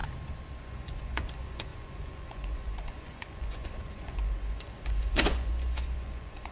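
Scattered single clicks of a computer keyboard and mouse, a dozen or so spread unevenly. The strongest comes about five seconds in, over a low background rumble.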